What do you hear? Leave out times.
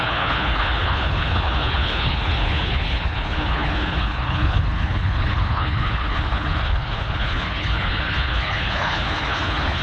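Rolls-Royce Trent 800 turbofans of a British Airways Boeing 777-200ER running at taxi power as the airliner rolls toward the runway. The engine noise is steady, with a low hum held under it throughout.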